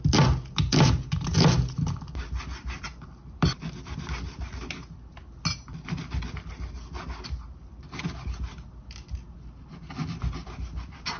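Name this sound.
knife chopping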